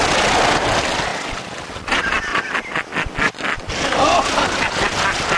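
Water splashing and sloshing in a dunk tank as a man plunges in, dying away about a second in. Then a man laughing hard in quick bursts.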